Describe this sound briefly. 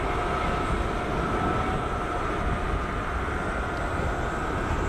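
Boeing 777-200ER's twin jet engines at take-off power through the take-off roll and lift-off: a loud, steady noise with a thin whine that rises slowly in pitch.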